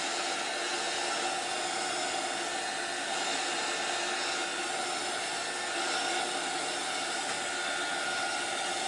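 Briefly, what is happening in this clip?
Handheld craft heat tool blowing hot air steadily, a constant hiss with a humming tone, drying freshly applied chalk paste.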